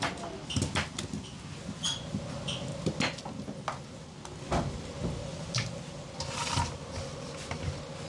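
Irregular sharp knocks and clicks of a kitchen knife cutting pumpkin into pieces.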